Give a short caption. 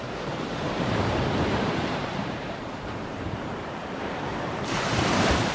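Small Baltic Sea waves breaking and washing up on a sandy beach.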